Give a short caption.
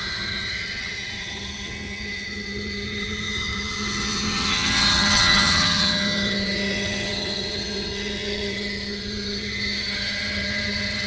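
MD 500-series light turbine helicopter hovering and manoeuvring low.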